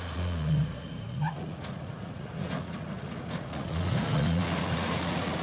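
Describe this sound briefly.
Kubota combine harvester's diesel engine running steadily under load while it cuts rice, with a steady hiss over the engine note.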